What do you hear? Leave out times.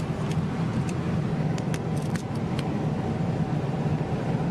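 Steady cabin roar of a Boeing 777-300ER in cruise, the airflow and engine noise heard in the rear economy cabin.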